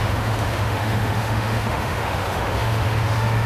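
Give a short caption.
Steady rain falling, a dense hiss flecked with individual drops ticking.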